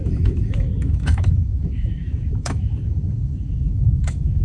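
Scattered sharp clicks and taps, irregular and about ten in all, from fishing rods and tackle being worked on a bass boat deck, over a steady low rumble.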